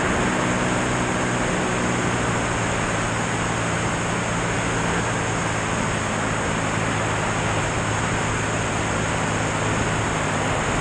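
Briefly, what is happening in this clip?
Light airplane's piston engine and propeller running steadily in cruise, a constant low drone mixed with the rush of airflow.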